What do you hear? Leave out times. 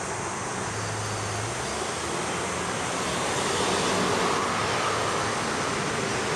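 Road traffic: a steady rushing noise with cars passing one after another, each swelling and fading, a low engine hum showing in some of them.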